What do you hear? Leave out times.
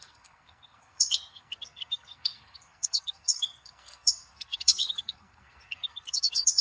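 European goldfinch singing: a fast, unbroken twittering run of short chirps and trills, phrase after phrase.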